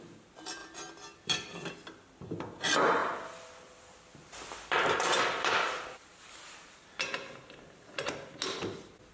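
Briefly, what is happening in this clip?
Zinc-plated steel rear suspension spring plates ('swords') and their bolts being handled and fitted together on a wooden workbench. Irregular metal clinks, knocks and scrapes, with a socket ratchet clicking as the nuts are run down.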